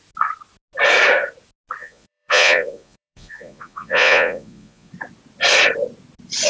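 A person breathing out hard in short, sharp puffs, about one every one and a half seconds: effortful breathing through a set of dumbbell lifts.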